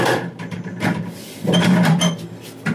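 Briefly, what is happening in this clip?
Irregular knocks, clacks and bumps of a tall plywood wardrobe door being handled and seated into its sliding track, about a dozen sharp ones.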